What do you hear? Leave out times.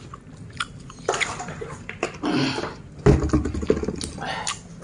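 Close-up chewing and biting of crisp fried food eaten by hand, with many small crackles.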